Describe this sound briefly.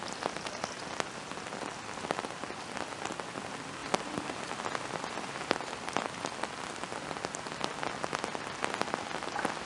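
Steady rain falling.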